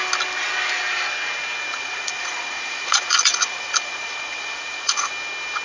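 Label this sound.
plastic parts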